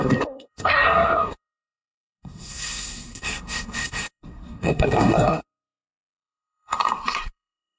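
A cat's short meow about half a second in, falling slightly in pitch. It is followed by brief rustling and a few short clinks of glass, and ice cubes start clinking into a glass near the end, each sound set apart by silence.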